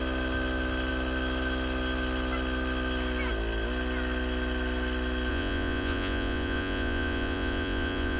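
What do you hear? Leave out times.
Air ride system's electric air compressor running steadily, filling the air tank.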